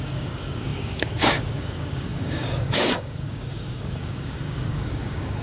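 A baby macaque drinking from a juice box, with two short hissy bursts about a second and a half apart, the second longer, over a steady low hum.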